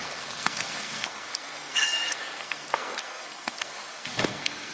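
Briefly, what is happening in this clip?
Battered pieces deep-frying in hot oil: a steady sizzle with many small crackles.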